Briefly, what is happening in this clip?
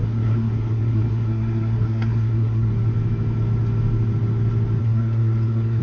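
Steady engine and airflow hum inside a Boeing 777-200ER's cabin: a strong low drone with a few steady tones over it, unchanging throughout.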